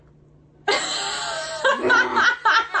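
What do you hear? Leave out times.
A few faint snaps as a giant hollow chocolate shell is cracked apart by hand.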